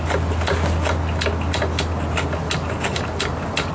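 Rapid, uneven light clicking, about five clicks a second, from hand work on a small Cox model airplane glow engine that is not firing: it is not yet running, while the fuel needle setting is still being found.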